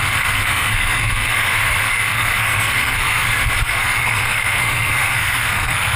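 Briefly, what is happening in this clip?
Wind rushing over a GoPro HD camera and tyres rumbling on asphalt as a Scott Scale 10 mountain bike descends a narrow paved road at speed.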